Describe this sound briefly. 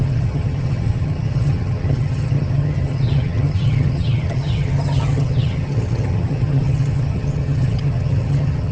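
A steady low rumble with a faint hum runs underneath.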